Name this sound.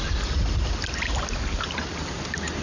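canoe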